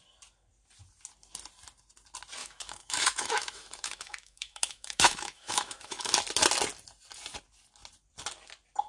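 A Mosaic basketball card pack's shiny wrapper being torn open and crinkled by hand: a run of crackling rustles and tears, thickest from about three to seven seconds in.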